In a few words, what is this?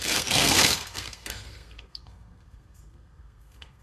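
plastic packaging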